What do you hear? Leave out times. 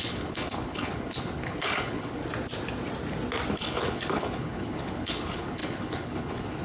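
Close-up eating of cooked blue crabs: sharp, irregular cracks and clicks of shell being broken and picked apart by hand, among soft wet chewing and smacking.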